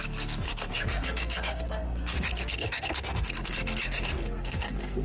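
Paintbrush scrubbing paint onto the rough masonry of a tomb vault in quick back-and-forth rasping strokes, with short pauses about one and a half seconds in and near the end.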